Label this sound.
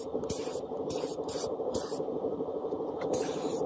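spray gun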